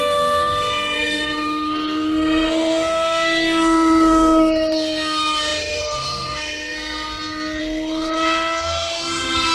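Electric brushless motor and propeller of an RC model plane droning at a steady part throttle as it flies high overhead. The pitch slowly rises and falls as the plane circles, rising highest around the middle.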